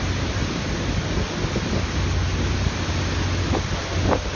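Wind buffeting the microphone over water rushing past a moving boat, with a steady low engine drone underneath.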